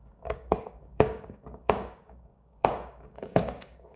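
Fingernails picking and scratching at the seal sticker on a cardboard product box, about seven short, sharp scratchy clicks at uneven intervals.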